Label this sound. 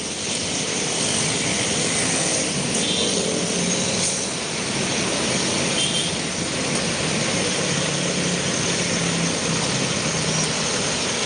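traffic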